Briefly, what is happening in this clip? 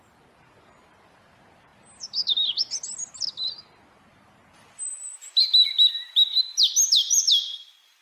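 European robin singing: short phrases of high, thin, warbling notes separated by pauses.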